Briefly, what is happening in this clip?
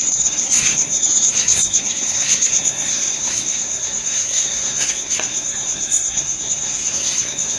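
Crickets chirping in a steady, high, finely pulsing trill, with light scattered clicks and scuffs from dogs' paws on the court's tiles.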